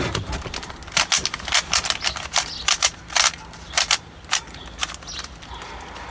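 Plastic 3x3 puzzle cube being twisted by hand, its layers turning with sharp, irregular clicks. The clicks come thick and fast in the middle of the stretch, then thin out to a few near the end.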